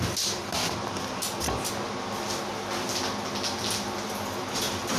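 Several sharp knocks and clunks inside the food truck's metal interior in the first two seconds, and another just after five seconds, over a steady hum.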